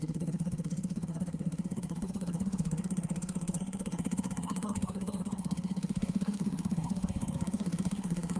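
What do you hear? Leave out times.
Small gasoline engine on a narrow wooden boat running steadily, driving the boat along.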